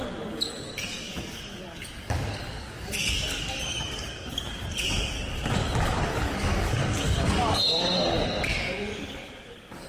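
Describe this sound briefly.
Indoor handball play in a hall: the ball knocking repeatedly on the wooden court floor, a few short high squeaks of shoes on the floor, and players' voices calling, all with hall echo.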